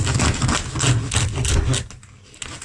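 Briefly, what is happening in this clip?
Long bread knife sawing through the crisp, well-baked crust of a sourdough loaf.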